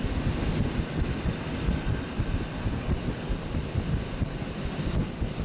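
EN57 electric multiple unit running along the line, heard from on board: a steady rumble of the wheels on the rails, with wind on the microphone at the open window.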